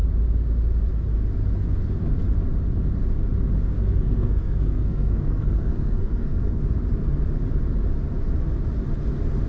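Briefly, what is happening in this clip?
Steady low rumble of engine and road noise inside the cab of a Honda N-VAN kei van as it drives along.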